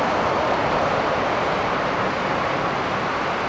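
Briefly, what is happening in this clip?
Steady jet aircraft noise on an airport apron, an even rushing drone that swells and eases gently without any breaks.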